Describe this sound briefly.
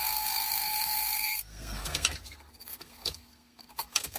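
Bowl gouge cutting a spinning wooden bowl on a Laguna lathe: a rough scraping noise in two long stretches.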